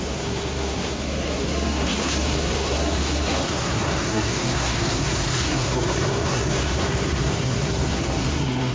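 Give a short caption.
Compressed air blasting from a blow gun to clear dirt out of a car's tight spots, a steady hiss over a low machine hum.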